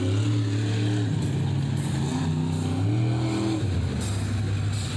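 Monster truck engine revving hard on its run, its pitch climbing steadily twice and dropping back in between.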